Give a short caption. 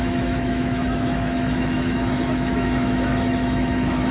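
Helicopter cabin noise heard from inside: a loud, steady drone of engine and rotors, with a few steady humming tones held throughout.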